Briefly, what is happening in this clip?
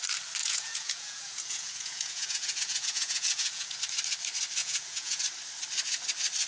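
Catfish adobo simmering in its soy-vinegar sauce in a wok: a steady sizzling hiss.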